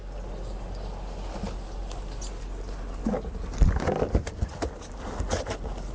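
A catfish being handled out of a plastic basin of water in a cloth and onto a wooden board: a run of knocks and splashes starts about three seconds in, the loudest a dull thump just before four seconds. A cricket chirrs steadily behind it, dropping out while the knocks last.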